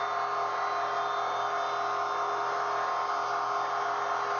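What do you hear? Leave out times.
Thickness planer running steadily as a glued-up gum-wood panel feeds through it: an even mechanical hum with a steady whine over a noisy haze.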